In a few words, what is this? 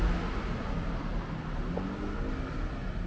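vehicle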